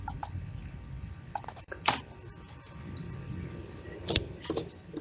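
Several separate, irregularly spaced clicks of a computer keyboard and mouse.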